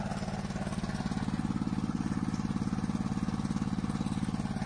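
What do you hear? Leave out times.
Engine of a mobile circular sawmill (serkel) running steadily, with a constant droning note.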